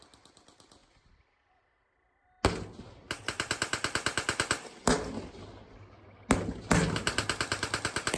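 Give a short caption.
Machine-gun fire in long, rapid bursts of automatic fire, with short gaps between bursts.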